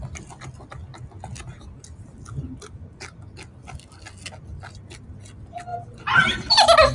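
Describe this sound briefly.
Golden snub-nosed monkey handling and eating a peeled orange, with many soft quick clicks and smacks.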